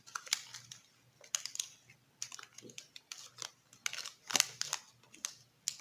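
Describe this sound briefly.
Close-up chewing of a sticky caramel-and-almond chocolate: irregular wet mouth clicks and smacks.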